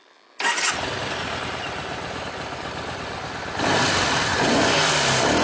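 Yamaha XV950R Bolt's 60-degree V-twin starting: it catches abruptly about half a second in and runs at idle, then is revved, rising and falling, from a little before two-thirds of the way through. It has a husky note through the stock exhaust.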